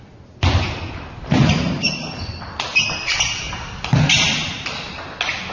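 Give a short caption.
Table tennis rally.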